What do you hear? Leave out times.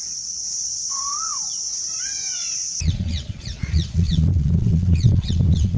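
Asian koel calling.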